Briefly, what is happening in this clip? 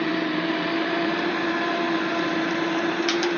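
JCB backhoe loader's diesel engine running steadily at working revs with a high, even whine, its pitch dipping slightly now and then as the backhoe digs, swings and dumps soil. A few short knocks come through.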